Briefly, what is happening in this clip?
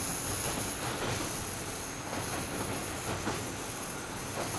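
Cabin running noise of a KiHa 38 diesel railcar, heard from just above its DMF13HS diesel engine: steady engine and running noise with the click of wheels over rail joints.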